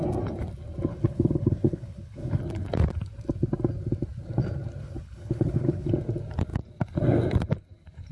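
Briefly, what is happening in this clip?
Muffled underwater sloshing and rumbling picked up by a compact camera sealed in a soft plastic waterproof pouch, rising and falling in irregular surges with a few faint clicks.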